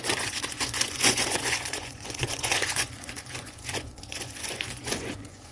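Clear plastic snack-cake wrapper crinkling and tearing as it is opened by hand: a run of faint, irregular crackles that stops about five and a half seconds in.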